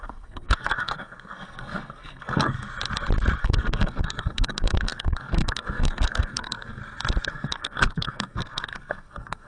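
Snowboard moving through deep powder snow, heard through a camera mounted on the board: a steady hiss of snow with many sharp knocks and thumps from the board and mount.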